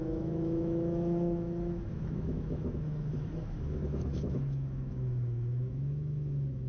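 Infiniti G35 coupe's 3.5-litre V6 engine heard from inside the cabin while driving: the note rises slowly under light throttle for about two seconds, turns rougher as the throttle eases, then settles into a lower, steady drone in the second half.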